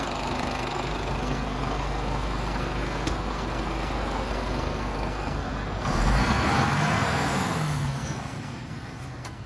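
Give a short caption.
Scania R420's 420 bhp turbocharged diesel engine idling steadily.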